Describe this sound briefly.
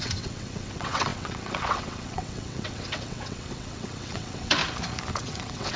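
A steady low hum with scattered short, sharp clicks and knocks.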